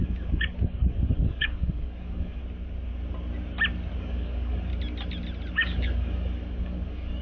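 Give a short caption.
Songbirds chirping: short high calls scattered throughout, some in quick runs, over a steady low hum.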